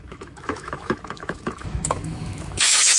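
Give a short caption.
Small knocks and water sloshing in a plastic bucket.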